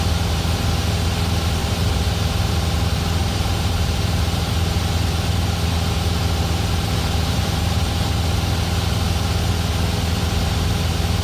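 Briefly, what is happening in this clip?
Cessna single-engine piston engine and propeller droning steadily in level cruise, heard from inside the cockpit. The hum holds a constant pitch with no change in power, over an even rush of air.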